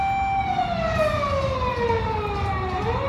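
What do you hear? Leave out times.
Police-style vehicle siren wailing in slow cycles.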